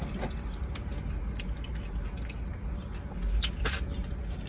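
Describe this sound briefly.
Close-miked chewing and biting of tacos, with small crunches, lip smacks and scrapes, over a steady low hum.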